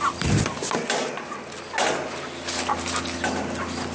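A live chicken caught and held in the hand, struggling: handling thumps and rustles in the first second, a sharp click, and a short louder outburst about two seconds in.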